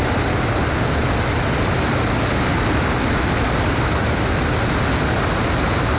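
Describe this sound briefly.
Light propeller aircraft in flight: a loud, steady drone of engine and propeller mixed with wind rushing over the microphone.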